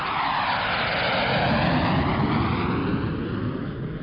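Propeller aircraft flying past, its engine noise swelling to its loudest about two seconds in and then easing off a little.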